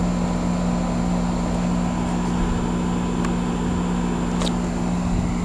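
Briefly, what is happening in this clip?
2010 Janitrol 13 SEER heat pump outdoor unit running in cooling mode, its compressor and condenser fan giving a steady, even hum.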